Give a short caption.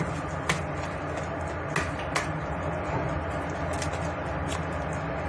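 Wire whisk beating chocolate cake batter in a plastic bowl, with a few sharp clicks of the whisk knocking the bowl.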